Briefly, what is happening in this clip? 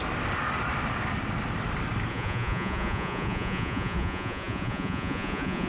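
City street traffic: a steady rumble and hiss of passing vehicles.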